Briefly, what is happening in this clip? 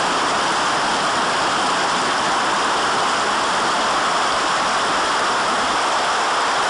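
Rushing mountain water: a loud, even noise that holds steady without change.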